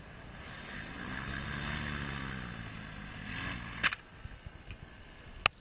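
Paramotor engine revving up and easing back down over a few seconds, its pitch rising then falling. Two short sharp knocks follow, about three and a half seconds in and near the end.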